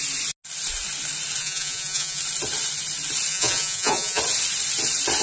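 Brinjal, neem leaves and poppy seeds frying in a kadai, sizzling steadily, while a wooden spatula stirs and scrapes the pan with several scraping strokes in the second half. The sound drops out completely for a moment under half a second in.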